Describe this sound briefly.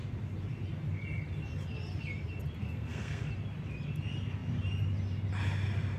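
Outdoor background: faint, short bird chirps over a low steady rumble.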